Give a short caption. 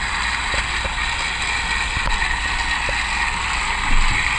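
Battery-powered TrackMaster toy train engine (Raul) running on plastic track, a steady motorized whir with its wheels clattering along the track pieces.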